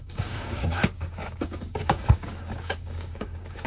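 Cardboard shipping box being opened and handled: flaps rustling and scraping, with scattered knocks and one heavier thump a little past two seconds in.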